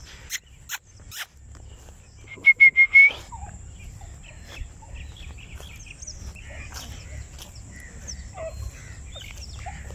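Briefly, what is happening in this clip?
Birds calling outdoors: scattered short chirps and calls.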